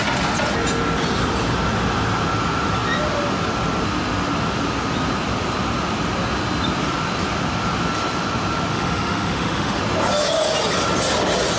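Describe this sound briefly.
Marion 8200 electric walking dragline excavator running: a steady heavy machinery din with a constant high whine from its electric drives and cable hoists.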